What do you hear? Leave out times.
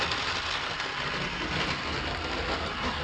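1930s Walker Fenn clockwork tinplate O gauge locomotive running around tinplate track, a steady mechanical rattle of its wheels and spring-driven mechanism.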